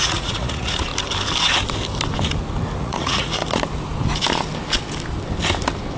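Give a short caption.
Irregular crackles, scrapes and rustles close to the microphone from a handheld camera being moved about, over a steady low rumble.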